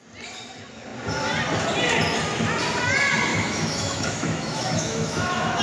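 Futsal ball being kicked and bouncing on a hard court, many short knocks over the noise of players and onlookers in a large covered hall. It opens with a moment of silence at an edit, then fades in during the first second.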